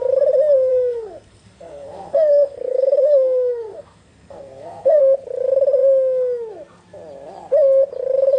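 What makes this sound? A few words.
dove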